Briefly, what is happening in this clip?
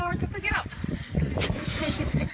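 A metal shovel scraping and striking into wet, gravelly ground in a run of short, sharp strokes.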